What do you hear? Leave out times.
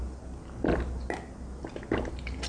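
A person gulping a drink from a plastic mug.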